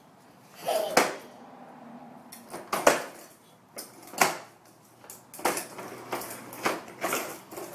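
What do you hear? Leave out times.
A toddler's plastic ride-on toy train knocking and clattering on a concrete floor as he scoots it along, with sharp irregular knocks.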